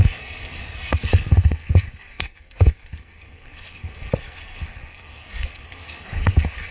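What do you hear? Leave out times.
Mountain bike rolling fast down a dirt forest trail.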